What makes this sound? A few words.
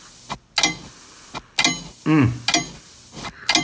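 clock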